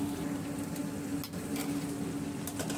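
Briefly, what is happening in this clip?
A metal ladle stirring thick curry gravy with chicken pieces in a metal pan on the stove, with a few sharp knocks of the ladle against the pan, over a steady low kitchen hum.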